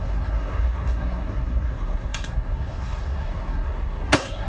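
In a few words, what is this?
air rifle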